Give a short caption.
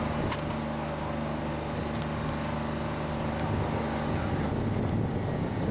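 Steady low hum of an idling vehicle engine under the talk of a crowd of onlookers.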